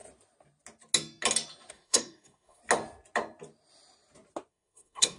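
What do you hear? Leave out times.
A metal wrench clicking and clinking on the nuts of a circulator pump's flange as they are tightened, in irregular runs of sharp clicks with short pauses between.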